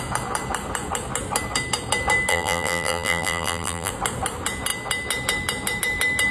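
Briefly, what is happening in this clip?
Ping-pong ball bouncing over and over on the hard plate of a servo-driven balancing platform that bats it back up, a quick, even run of sharp taps.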